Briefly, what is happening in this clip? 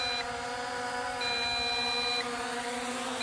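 MJX Bugs 5W quadcopter's brushless motors humming steadily.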